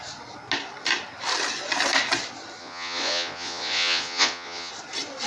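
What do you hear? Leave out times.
Folded printer paper being pressed and creased against a wooden tabletop, hands and a ruler rubbing and scraping along the folds, with several sharp taps along the way.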